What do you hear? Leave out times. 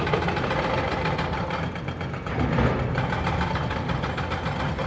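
Excavator-mounted hydraulic breaker hammering rock in fast, even strokes, over the running diesel engines of several excavators, including a Hitachi 470LC digging.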